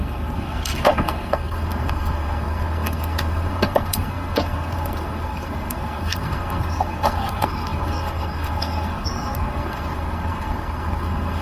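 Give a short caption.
A large knife chopping a pumpkin on a wooden stump block: irregular sharp knocks, often several in quick succession.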